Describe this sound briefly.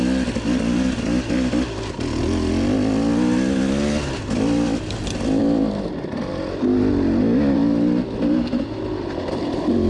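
Enduro dirt bike engine under constant throttle changes, heard from on the bike, revving up and falling back again and again as it climbs and picks its way along a rough trail.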